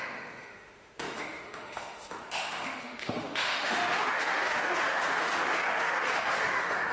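Table tennis ball clicking off bats and table in a quick rally for the first few seconds. Then a few seconds of loud, even noise that fades near the end.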